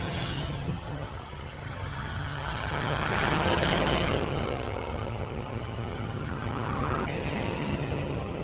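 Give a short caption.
Road traffic passing close by.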